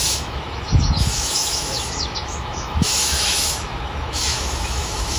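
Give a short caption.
Wind buffeting the microphone: a steady low rumble, with patches of hiss that start and stop abruptly several times.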